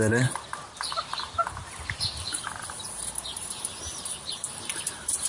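Quail in a coop calling, scattered short chirps and calls.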